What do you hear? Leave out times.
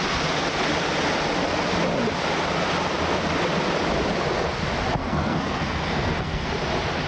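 Loud, steady rushing of a waterfall close by, falling water with no let-up.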